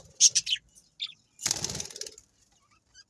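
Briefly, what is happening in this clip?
Budgerigars at a nest box.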